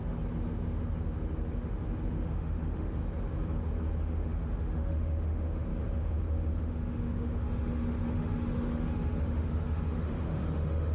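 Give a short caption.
Steady low drone of a large cruise ship's engines passing close below.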